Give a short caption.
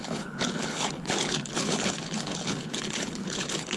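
Clear plastic bag crinkling in irregular crackles as hands unwrap a small drone's radio transmitter from it.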